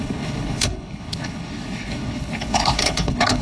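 Hard plastic clicks and rattling as a car radio head unit is handled in its dashboard opening: one sharp click about half a second in, then a quick cluster of clicks and rattles near the end.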